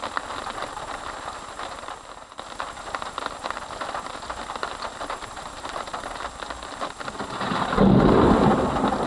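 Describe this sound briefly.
Thunderstorm.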